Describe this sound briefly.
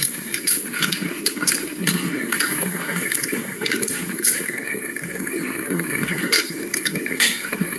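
Water swirling and churning in a motorized whirlpool 'tornado' toy, a steady rushing sound with many sharp clicks scattered through it.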